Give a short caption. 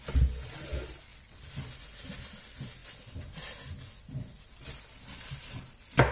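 A cleaver chopping an onion on a wooden cutting board: runs of sharp knocks of blade on board.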